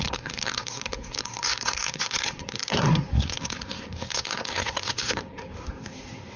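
Weiss Schwarz trading-card booster pack wrappers being torn open and crinkled, in irregular rustling bursts that die down near the end.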